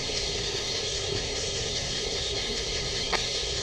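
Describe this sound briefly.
Emulated Commodore floppy disk drive loading.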